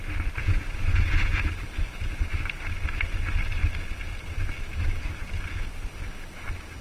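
A mountain bike riding down a rocky, gravelly dirt trail: wind buffets the microphone while the tyres crunch over loose stones and the bike rattles. There is a sharp click about three seconds in.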